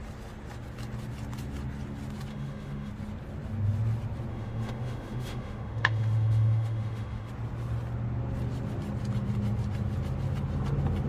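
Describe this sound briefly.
A bristle wheel brush scrubbing a wet, soapy car wheel, a scratchy rustle of bristles against the rim and spokes with occasional small clicks, over a low steady hum.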